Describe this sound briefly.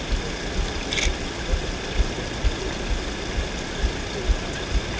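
Outdoor street ambience: a steady background noise with uneven low rumbling on the microphone and three faint, brief clicks.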